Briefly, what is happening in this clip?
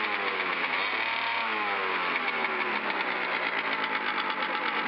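Yamaha Aerox 50cc two-stroke scooter engine idling steadily.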